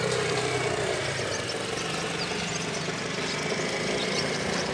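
Motor scooter engine running steadily.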